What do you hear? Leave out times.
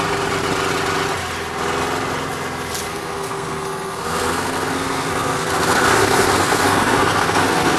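An engine runs steadily, its pitch rising and falling again and again.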